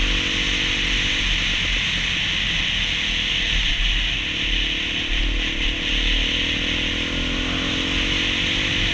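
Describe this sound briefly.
Dirt bike engine running while riding along, its pitch shifting with throttle changes, under a steady rush of wind and road noise.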